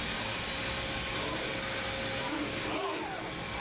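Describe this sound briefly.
Exechon XT500 machining centre milling an aluminium part with a small end mill: a steady, loud hiss of cutting with a constant spindle tone.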